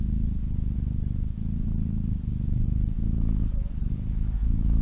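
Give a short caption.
Tabby kitten purring close to the microphone.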